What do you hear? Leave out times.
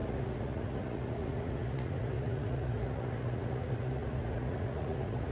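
Steady low mechanical hum of aquarium equipment, unchanging throughout, with a faint haze of background noise above it.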